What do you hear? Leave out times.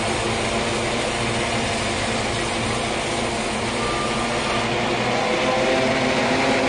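Band sawmill running with its blade cutting lengthwise through a hardwood timber: a steady machine drone with a whine.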